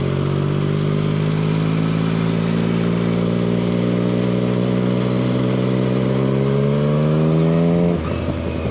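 Motorcycle engine pulling steadily under throttle, its pitch rising slowly as the bike gathers speed, then falling away suddenly when the throttle is closed about eight seconds in, with rushing wind noise underneath.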